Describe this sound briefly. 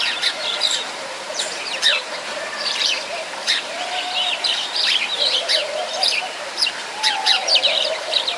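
Many small birds chirping steadily in quick, high, overlapping calls, with some lower calls mixed in.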